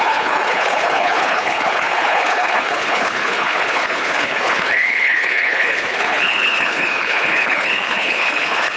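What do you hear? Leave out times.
Audience applauding steadily throughout, with scattered shouts and high whistles from the crowd.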